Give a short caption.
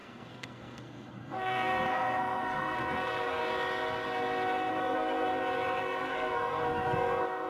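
Approaching locomotive's multi-chime air horn sounding a series of blasts.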